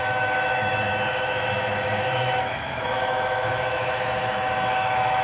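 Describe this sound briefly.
Bachmann HO scale diesel locomotive model's DCC sound decoder playing an air-horn sound through its onboard speaker.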